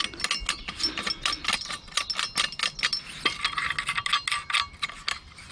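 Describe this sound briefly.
Handheld metal-detecting pinpointer sounding in stretches of rapid pulsed beeps, breaking off briefly a few times.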